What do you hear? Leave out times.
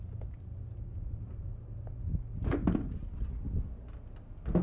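Onewheel electric skateboard rolling, its hub motor giving a steady low hum.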